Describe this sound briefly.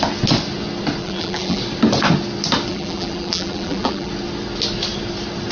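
Cats' dry-food bowls clinking and knocking on a tiled floor, many scattered clicks over a steady hum.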